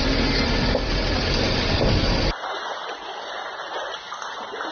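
Storm noise: loud wind and water noise with heavy low rumble buffeting the microphone, cut off abruptly about two and a half seconds in, leaving a much quieter, thin water-like hiss.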